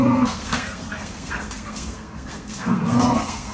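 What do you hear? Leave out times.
Dogs growling in play while tugging on a rope toy.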